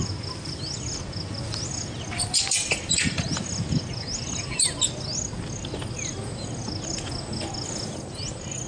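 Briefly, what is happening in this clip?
Outdoor ambience.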